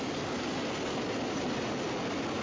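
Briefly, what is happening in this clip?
Long container freight trains behind electric locomotives running through a station at speed: a steady, loud clatter of wheels on rail with clickety-clack over the joints and a thin, steady whine running through it.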